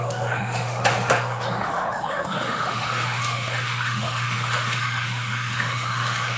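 Food bubbling and sizzling in a pot of sauce on an electric stove, a steady crackle, with a few clicks of a utensil against the pot about a second in as it is stirred. A steady low hum runs underneath.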